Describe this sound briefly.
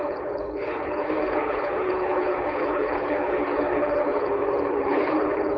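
Amtrak passenger train rolling away, its low rumble fading, with a couple of clanks.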